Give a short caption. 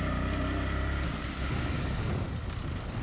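Bajaj Pulsar NS125 motorcycle running under way on a rough, partly unpaved road, with a heavy steady low rumble throughout.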